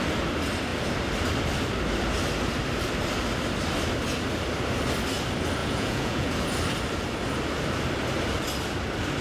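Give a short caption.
Freight train of tank wagons rolling steadily past, a continuous rumble of steel wheels on rail with occasional sharp clicks over rail joints.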